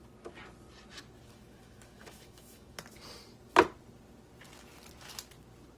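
Paper and cardboard being handled: scattered rustles and light ticks, with one sharp knock a little under four seconds in.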